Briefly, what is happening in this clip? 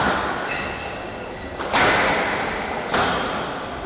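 Squash rally.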